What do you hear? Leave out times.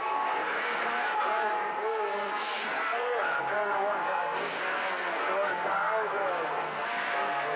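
CB radio receiving distant skip signals on channel 28: several far-off voices overlap and come through garbled and unintelligible in static, with steady heterodyne whistles from carriers beating against each other.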